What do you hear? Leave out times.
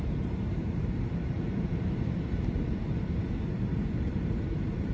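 Boeing 737-800 cabin noise on approach with flaps extended: the steady low rumble of the engines and airflow around the fuselage, with a faint steady whine above it.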